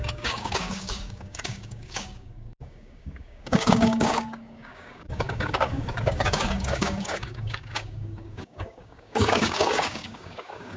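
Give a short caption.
Things being crushed under a car tyre one after another.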